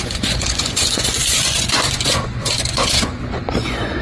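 Steel tape measure rattling and clicking as its metal blade is pulled out and set against the tyre, a quick irregular run of light metallic clicks that dies down after about three seconds.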